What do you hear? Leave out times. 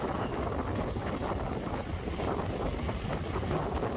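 Diesel-electric multiple unit (DEMU) passenger train running, heard from its open doorway.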